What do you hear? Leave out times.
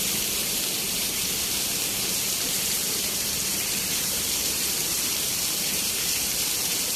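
Heavy rain falling steadily, with runoff pouring off a roof edge and splashing onto wet pavement: an even, unbroken hiss.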